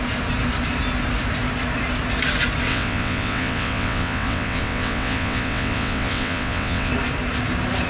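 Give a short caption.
Flat paintbrush faintly scratching across paper as poster paint is brushed on in repeated strokes, over a steady low hum.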